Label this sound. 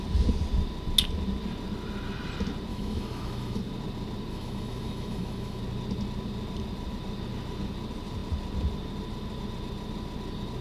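room tone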